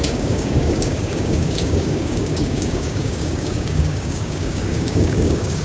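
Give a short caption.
Heavy rain falling steadily, with thunder rumbling underneath.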